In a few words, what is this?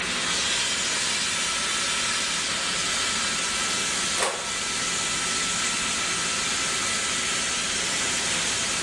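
air bearing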